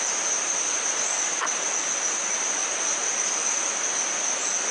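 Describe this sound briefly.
Rainforest insects trilling in one steady, high-pitched unbroken note.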